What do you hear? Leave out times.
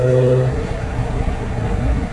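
BMW E46 M3's S54 straight-six heard from inside the cabin through an Eventuri carbon intake, with a throaty, raw induction note. It cruises.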